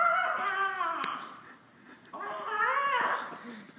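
A young man's voice crying out twice in long, high-pitched wails that bend up and down, with a short click between them.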